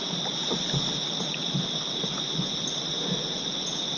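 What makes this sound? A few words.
insects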